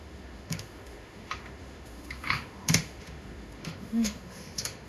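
Casino chips clicking against each other and the felt as the dealer pays out a winning blackjack bet: a string of separate sharp clicks, the loudest about three seconds in.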